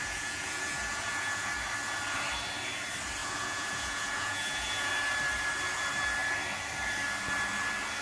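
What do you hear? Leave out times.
Handheld hair dryer blowing on a dog's wet fur: a steady rush of air with a thin high motor whine, swelling and dipping slightly as the dryer is moved about.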